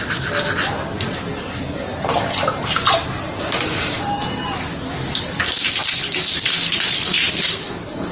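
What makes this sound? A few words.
toothbrush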